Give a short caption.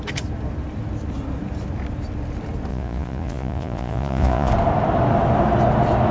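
Engine and tyre rumble heard from inside a coach travelling at motorway speed, steady throughout.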